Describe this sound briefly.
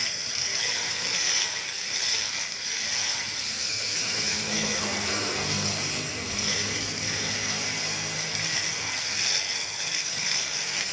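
Small high-speed rotary grinder with a burr running steadily, giving a high-pitched whine as it grinds out the exhaust port of an aluminium two-stroke motorcycle cylinder.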